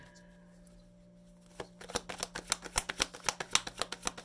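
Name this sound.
playing cards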